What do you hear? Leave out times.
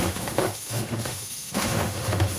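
Tap water running into a stainless steel sink while hands shift a pile of mussels, the shells knocking irregularly against each other and the steel.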